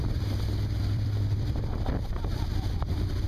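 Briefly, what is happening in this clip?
Motorboat engine running steadily at speed as a low drone, with wind buffeting the microphone and water rushing past the hull.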